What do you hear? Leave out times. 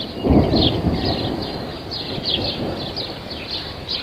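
Small birds chirping rapidly and without a break.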